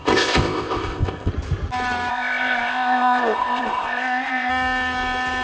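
A scooter engine starting and running briefly, then a hand blender motor whirring steadily as it blends milk for cold coffee in a steel pot. The blender's pitch dips for a moment partway through.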